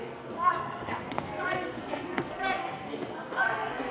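High-pitched girls' voices calling out in a rhythmic chant, with a few short sharp hits in between.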